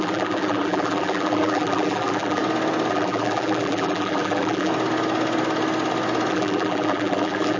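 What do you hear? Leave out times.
Film projector running, a steady mechanical whir with a constant hum that does not change.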